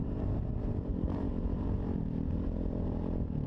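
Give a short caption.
Kawasaki KX450F single-cylinder four-stroke dirt bike engine running under load at trail speed, its pitch rising and falling with the throttle, heard through a helmet-mounted camera with heavy wind rumble. Scattered sharp knocks and clatter come from the bike over rough ground.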